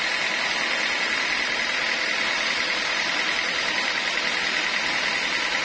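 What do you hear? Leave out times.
Sawmill band saw running steadily with a constant whine, its blade cutting through a teak log.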